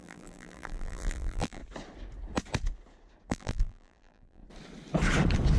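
Several shotgun shots in quick succession, about five over two seconds, from hunters firing at ducks passing overhead. Near the end, wind buffets the microphone.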